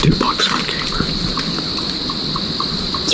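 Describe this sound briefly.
A person whispering close to the microphone, with small clicks and rustles of handling, over a steady high-pitched insect chorus.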